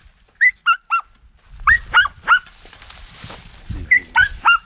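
Podenco hunting dogs yelping in short, high-pitched cries, three quick groups of three, while working a rabbit hidden in a palmetto clump.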